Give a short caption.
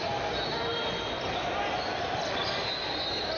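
Live gym sound of a basketball game: a ball bouncing on the hardwood court under steady crowd and bench chatter, echoing in a large hall, with a few short high sneaker squeaks.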